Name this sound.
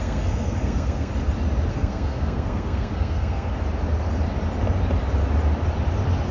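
street traffic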